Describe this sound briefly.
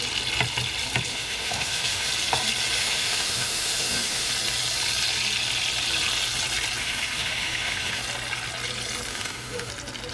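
Beef tenderloin searing in hot olive oil in a frying pan.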